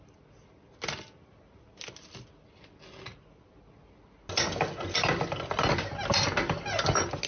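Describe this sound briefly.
Puffed rice cakes crunching and crackling as they are crushed in a hand-cranked metal meat grinder, a dense, continuous crackle.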